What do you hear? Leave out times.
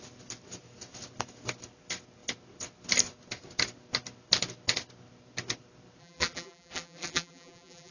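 Plastic felt-tip markers held between the fingers clicking and tapping against one another in quick, irregular, soft taps, like light typing.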